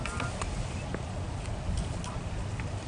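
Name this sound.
bird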